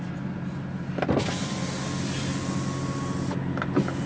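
BMW M2's electric driver's-door window being lowered: a click about a second in, then the window motor whirring with a steady whine for about two seconds, ending with a knock as the glass stops at the bottom.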